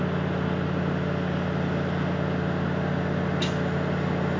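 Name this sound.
train engine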